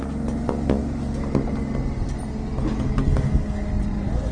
Sound effects > Objects / House appliances
Junkyard Foley and FX Percs (Metal, Clanks, Scrapes, Bangs, Scrap, and Machines) 206
Bash, dumpster, Robotic, waste